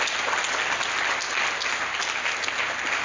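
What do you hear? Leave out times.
Audience applauding, many hands clapping at once at a steady level.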